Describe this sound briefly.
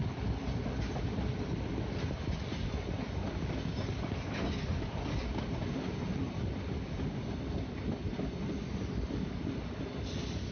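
Sri Lanka Railways express train running at speed, its wheels clattering steadily over the rails, heard from an open window of the moving carriage.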